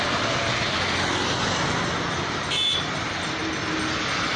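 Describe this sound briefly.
Road traffic noise.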